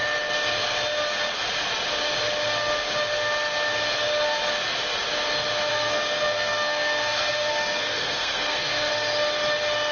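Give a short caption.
CNC router's high-speed spindle motor running while its carving bit cuts a relief pattern into a wooden panel: a steady hiss with a few whining tones that come and go as the bit moves.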